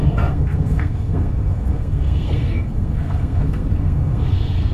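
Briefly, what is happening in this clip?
Passenger train running along the track, heard from inside the carriage: a steady low rumble of wheels and running gear, with a few faint clicks and two brief hisses late on.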